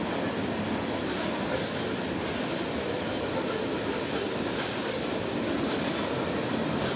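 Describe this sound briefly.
Freight train cars rolling past a street-level grade crossing: a steady rumble and clatter of steel wheels on rail.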